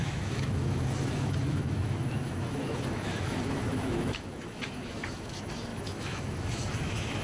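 A steady low rumble of background noise that drops in level a little over halfway through, followed by scattered light clicks and taps.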